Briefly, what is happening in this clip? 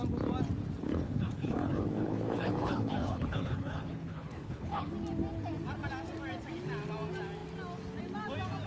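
Shallow river water running over stones, with splashing as people wade through it, under several voices chattering and calling out.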